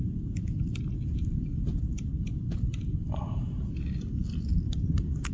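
Steady low rumble on the microphone with scattered small clicks and crackles as the catch and a plastic bag are handled, and a short faint tone about three seconds in.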